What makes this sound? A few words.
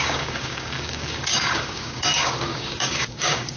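spatula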